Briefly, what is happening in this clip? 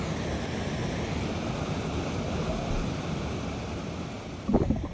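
Steady rush of flowing river water.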